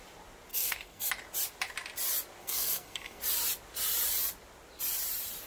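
Aerosol can of Plasti Dip spraying in about nine separate hissing bursts, quick spurts at first, then longer passes of up to about two-thirds of a second.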